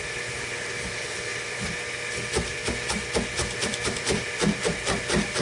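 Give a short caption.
Felting needle stabbing repeatedly into wool.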